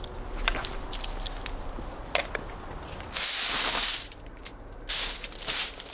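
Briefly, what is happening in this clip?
Metal clicks and clinks from a rotisserie spit's clamps, thumbscrews and rod as they are loosened and handled.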